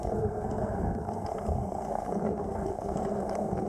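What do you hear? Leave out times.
Underwater sound of wave surge moving over a shallow rocky reef, recorded by an underwater camera: a loud, steady low rushing with a constant hum under it.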